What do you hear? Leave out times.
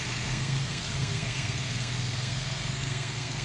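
Rain and road traffic on a wet road: cars and motorbikes passing, their tyres swishing through standing water, over a steady wash of rain.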